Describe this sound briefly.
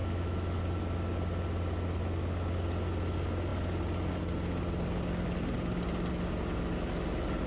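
Robinson R22 helicopter's engine and rotor running steadily, heard from inside the small cabin as an even, loud low drone.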